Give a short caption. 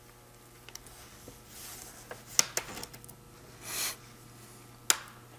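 A few sharp clicks and short scraping rustles from a small Phillips screwdriver tightening the screws in a laptop's aluminium bottom cover, over a steady low hum.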